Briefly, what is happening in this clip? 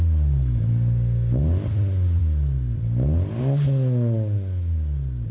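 Honda Civic Si's 1.5-litre turbocharged four-cylinder, exhaling through a freshly fitted Magnaflow cat-back exhaust and an off-road downpipe, just after a cold start.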